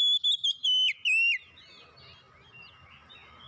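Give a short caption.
Oriental magpie-robin singing.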